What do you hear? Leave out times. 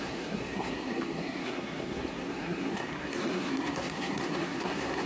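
Steady rushing noise of a gold highbanker's pump and running water, with a few sharp clicks.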